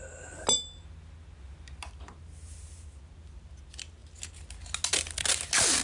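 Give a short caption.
Ceramic teacups, saucers and teaspoons clinking, knocking and scraping on a wooden table in a run of short separate sounds.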